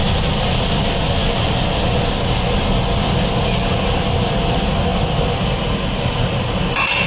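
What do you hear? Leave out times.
Dosa cooking on a flat pan over a gas stove: a steady low rumble throughout.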